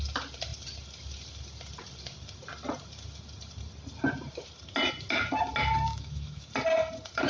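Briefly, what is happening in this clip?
Chopped garlic sizzling lightly in hot cooking oil in a metal saucepan.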